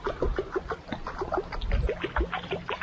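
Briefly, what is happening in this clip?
Fishing reel being wound steadily during a lure retrieve, giving a fast, even run of clicks.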